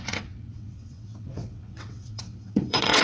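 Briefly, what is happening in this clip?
Small metal parts of a 1:10 RC crawler axle, ball bearings and a steel axle shaft, being set down and clattering on a wooden table.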